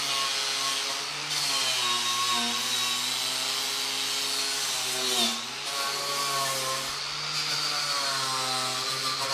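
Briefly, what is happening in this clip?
Corded handheld electric power tool running against a metal ammunition box, a steady motor whine whose pitch wavers and dips a few times.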